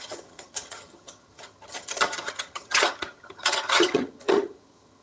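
Irregular clicks, rattles and scrapes of metal being handled: a refrigerator's freezer defrost heater being pushed and worked free of its clips against the evaporator coil.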